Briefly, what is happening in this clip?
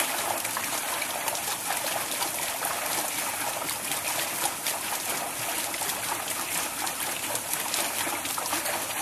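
Water pouring steadily onto the blades of a waterwheel: a continuous rush of falling water with fine splashing and trickling, even throughout.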